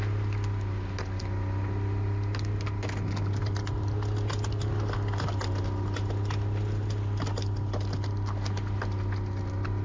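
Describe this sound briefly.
Small fishing boat's motor running steadily at trolling speed, a low even hum, with many irregular sharp knocks and clatters over it.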